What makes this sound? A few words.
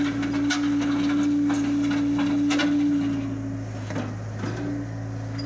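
skid steer loader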